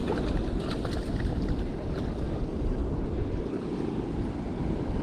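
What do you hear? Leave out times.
Steady wind buffeting the microphone over the wash of sea surf around a small boat.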